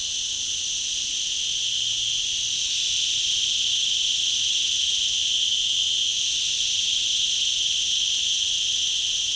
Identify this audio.
This was recorded in 2009 in a forest near Mulu in Sarawak, Malaysia (Borneo island).